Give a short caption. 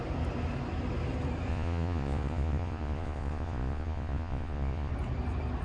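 Steady low rumble of urban traffic and vehicle engine noise.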